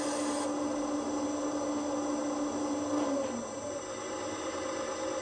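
Magom RC hydraulic excavator running, its Servonaut SMB sound module playing a steady simulated diesel engine sound through the model's speaker. The pitch of the engine sound shifts about three seconds in.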